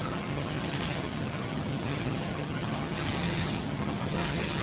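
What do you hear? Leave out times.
Steady engine and road rumble inside the cabin of a moving airport bus.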